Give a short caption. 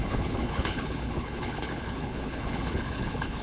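Steady running noise of a narrow-gauge rail vehicle on the move, its wheels clicking over the rail joints.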